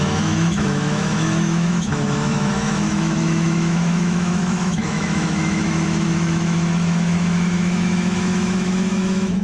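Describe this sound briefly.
Mazda RX3 race car's turbocharged rotary engine at full throttle, heard from inside the cabin.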